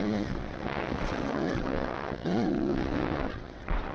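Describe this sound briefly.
Enduro dirt bike engine revving in uneven bursts as the throttle is opened and closed on a rough trail.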